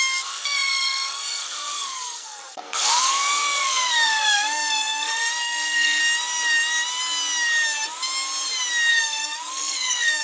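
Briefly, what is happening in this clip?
Electric plunge router (DongCheng) starting up and running at high speed, its whine dipping and wavering in pitch as the bit cuts into the wooden tabletop.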